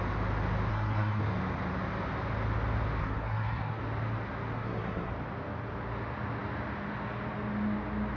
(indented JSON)
{
  "title": "velbert, langenberg, dr.hans karl glinz str, autotunnel - velbert, langenberg, dr.hans karl glinz str, autotunnel 03",
  "description": "mono richtmikrophon aufnahme in autotunnel, morgens\nsoundmap nrw: social ambiences/ listen to the people - in & outdoor nearfield recordings",
  "latitude": "51.35",
  "longitude": "7.12",
  "altitude": "130",
  "timezone": "GMT+1"
}